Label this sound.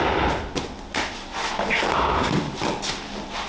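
medicine ball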